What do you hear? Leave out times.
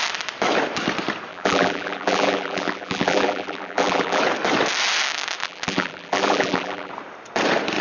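Aerial fireworks bursting overhead in a rapid series of sharp bangs, each trailing off as it fades.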